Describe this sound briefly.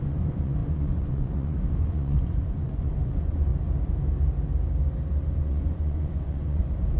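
Steady low rumble of a car driving at road speed, with tyre and engine noise heard from inside the cabin.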